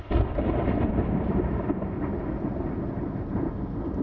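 Thunder: a low rolling rumble that starts suddenly and slowly dies away.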